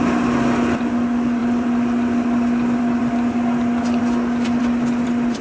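Metal shaper running, its 60-degree carbide tool cutting a dovetail in steel: a steady machine hum with a fainter higher tone under it, which cuts off near the end.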